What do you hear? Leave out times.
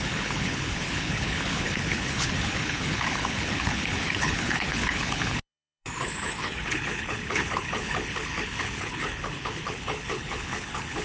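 Automatic wrap-around labeling machine running: steady conveyor and drive-motor noise with a thin high whine.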